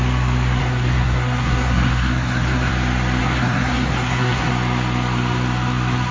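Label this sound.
loader engine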